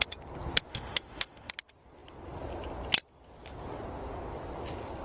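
A single-action .45 Colt revolver being worked by hand. A run of small sharp mechanical clicks comes first as the hammer is drawn back. A little past halfway a single louder click follows as the hammer falls on a live round without firing it: a misfire test, the third dry click.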